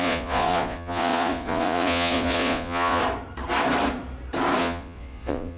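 Steel trowel scraping tile mortar around the inside of a bucket, about ten short rasping strokes, roughly two a second.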